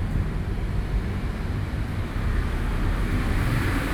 Traffic noise, In front of the Laundromat, Sony PCM D50 + Soundman OKM II
台北市 (Taipei City), 中華民國, 15 April 2013